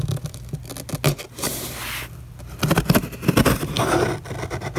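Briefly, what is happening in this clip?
A blade cutting and scraping along packing tape and plastic wrap on a cardboard box, in short bouts of scraping and rustling with scattered sharp clicks.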